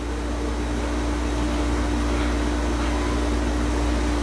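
Hydrotherapy pool's swim-current pump running steadily: a constant low hum with one held tone over the hiss of churning water.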